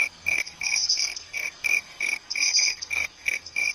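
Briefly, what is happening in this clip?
Night chorus of crickets and frogs.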